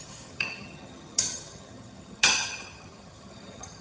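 Metal spoon clinking against a ceramic dinner plate three times while scooping food, each strike ringing briefly; the third strike is the loudest.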